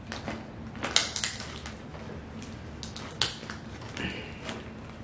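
Crab-leg shells being cracked and broken open by hand and teeth: a series of sharp cracks and crunches, in a cluster about a second in and again about three seconds in.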